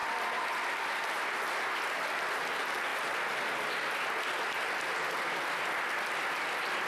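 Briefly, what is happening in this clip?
Audience applauding: dense, steady clapping that holds at an even level throughout.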